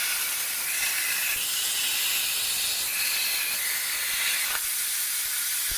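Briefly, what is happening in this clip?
CNC plasma cutter torch cutting a circle out of metal plate.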